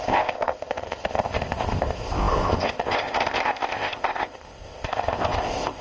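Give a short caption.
Wind buffeting a camera microphone over the rush and splash of water along a sailboat's hull as it sails heeled. The noise surges and drops unevenly, with several brief sudden lulls.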